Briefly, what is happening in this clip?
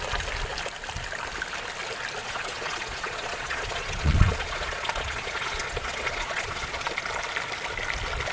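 Shallow floodwater running over stones, a steady rushing, with a few low thumps.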